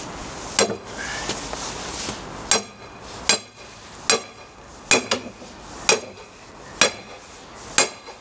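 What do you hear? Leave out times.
Hammer blows on the top of a threaded steel rod, driving it down through the timber base frame into the ground.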